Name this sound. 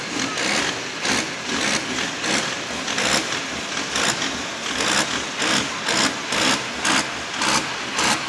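tractor engine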